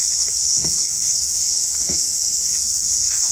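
Steady, high-pitched insect chorus droning without a break, with a few faint, brief clicks.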